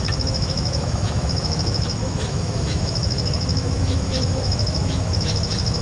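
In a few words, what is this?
insects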